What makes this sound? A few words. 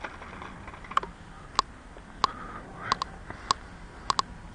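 clicks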